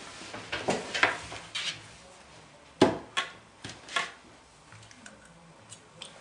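A fork clinking and scraping against a bowl of pasta in a string of separate clatters, the loudest about two and a half seconds in.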